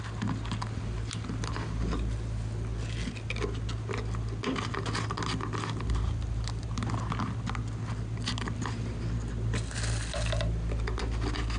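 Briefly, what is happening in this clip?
Hands handling plastic toy bottles: scattered clicks and taps.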